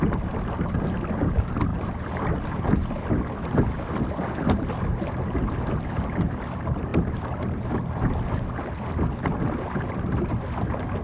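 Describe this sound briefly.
Motorized Vibe Yellowfin 100 kayak under way: a steady low motor hum under the constant splash and slap of water along the hull, with some wind on the microphone.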